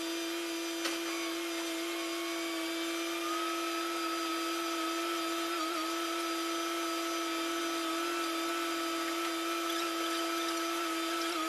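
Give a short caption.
Steady multi-tone whine of a small high-speed motor.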